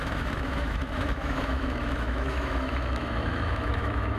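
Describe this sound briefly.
Onboard sound of a KTM X-Bow's turbocharged four-cylinder engine at speed on a wet track.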